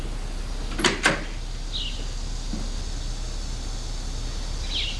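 Two sharp clicks or knocks in quick succession, about a quarter-second apart, over a steady background, with a small bird chirping briefly three times.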